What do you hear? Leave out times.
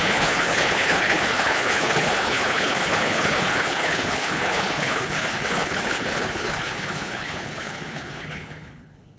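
Large audience in a hall applauding loudly and steadily.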